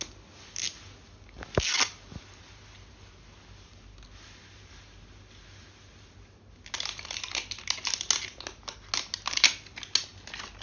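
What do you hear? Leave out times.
Wrapping layer of an L.O.L. Surprise ball being peeled and torn off by hand.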